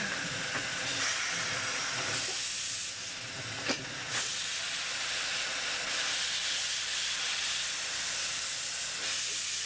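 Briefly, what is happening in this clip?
East Broad Top No. 14 steam locomotive hissing steam as it moves slowly, steam venting from its cylinder cocks.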